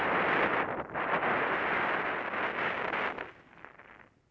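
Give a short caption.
Airflow of paraglider flight buffeting the camera's microphone.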